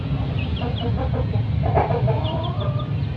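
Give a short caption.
A young chicken peeping over and over in short, high cheeps, with stretches of quick, lower clucking notes, over a steady low rumble.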